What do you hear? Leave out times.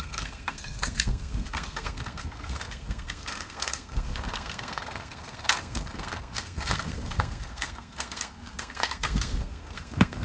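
A wet melamine sponge and a dry towel rubbing and scrubbing the plastic cover of a stand-type air conditioner: rapid, irregular scratchy strokes mixed with small clicks and knocks as the panel is handled.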